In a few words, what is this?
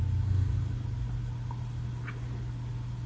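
room tone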